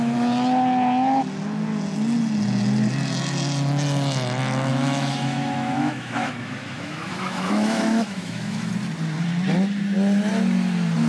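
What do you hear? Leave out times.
A small hatchback race car's engine revving hard as it laps a tight circuit. The pitch climbs through each gear, drops sharply at each shift or lift, and climbs again, over and over.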